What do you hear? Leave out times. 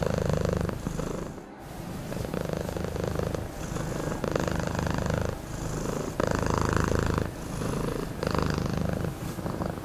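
Domestic cat purring close up, the low purr swelling and easing in a steady rhythm with its in and out breaths.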